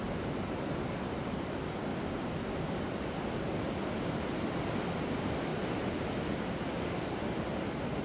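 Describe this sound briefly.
Ocean surf washing onto a sandy beach: a steady rush of breaking waves and water spreading over the sand.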